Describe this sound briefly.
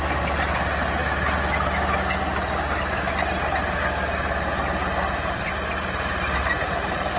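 Engines of heavy earthmoving machinery running, a steady low drone.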